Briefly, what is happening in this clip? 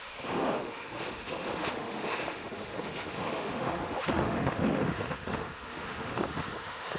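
Water rushing and splashing along the hull of a Beneteau Oceanis 361 sailing yacht under way, with wind buffeting the microphone.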